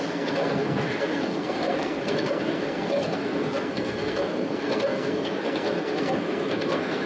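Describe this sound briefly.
Road bike's chain and drivetrain rattling and clicking steadily under hard pedalling on a slow climb, with tyre hiss on the wet road.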